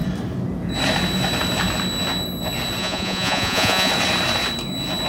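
Cordless drill with a long extension and universal-joint socket spinning, backing out one of the two 8 mm bolts that hold the coolant bypass valve. The motor starts about a second in and runs steadily with a high whine.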